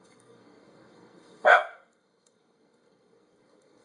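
A corgi barks once, a single loud, sharp bark a little under halfway through. The bark comes from its agitation at a recording of wolves howling.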